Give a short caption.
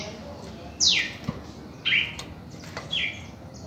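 Red-crested cardinal singing.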